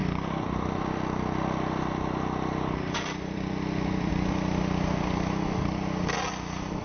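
Simpson MSH3125 gas pressure washer running steadily, its engine under the hiss of the water jet from the wand. The pump has air in the line and is just coming back up to pressure. The spray hiss swells briefly twice, about two and a half seconds in and again about six seconds in.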